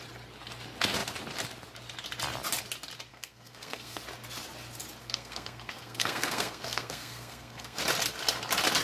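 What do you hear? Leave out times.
Plastic spaghetti packet crinkling and being torn open by hand, in irregular bursts.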